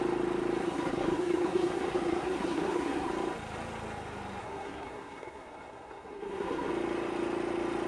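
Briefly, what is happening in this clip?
Honda Super Cub 50 (AA01, carbureted) single-cylinder four-stroke engine and exhaust heard while riding.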